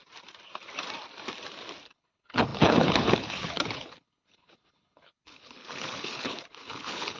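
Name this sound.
plastic sheet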